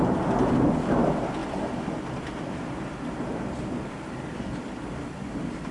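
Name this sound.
thunder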